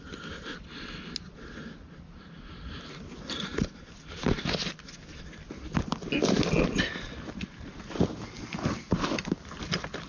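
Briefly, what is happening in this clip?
Close handling of gear and shifting on dry brush: rustles, crinkles, crunches and small clicks.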